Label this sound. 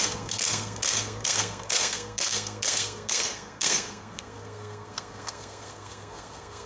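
airsoft pistol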